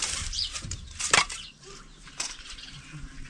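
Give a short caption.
Metal shovel scraping and scooping over dry gravel and stones, in several separate strokes.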